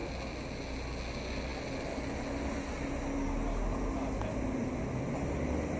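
Street traffic at a city intersection: bus and car engines running as they pass, a low rumble that swells loudest about three and a half seconds in.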